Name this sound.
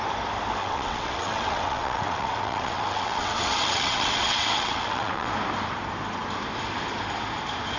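van engine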